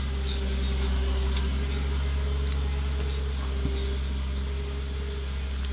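Komatsu 840.4 forwarder's diesel engine running under load with a steady low hum as the machine climbs a steep, muddy forest slope.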